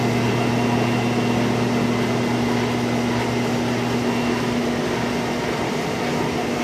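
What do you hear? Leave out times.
Web-converting test stand running: a steady mechanical hum from its drive and rollers as a nonwoven web feeds through the air-loaded nip rollers.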